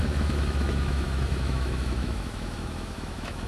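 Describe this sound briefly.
Suzuki Hayabusa GSX1300R inline-four with a TechSurf carbon muffler. It runs at a low steady cruise.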